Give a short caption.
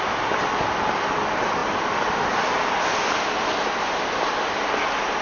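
Night-time street traffic ambience: a steady hum of road traffic.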